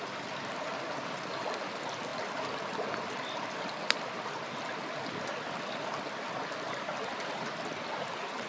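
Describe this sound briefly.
Wood campfire burning, with about seven sharp pops scattered through it, over a steady rushing hiss of a shallow stream.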